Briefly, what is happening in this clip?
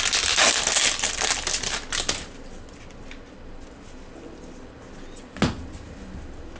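Gloved hands working through a stack of trading cards.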